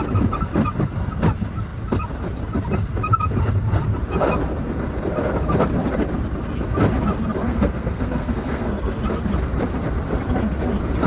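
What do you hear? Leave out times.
223 series 2000 subseries electric train pulling away and running, heard from the cab.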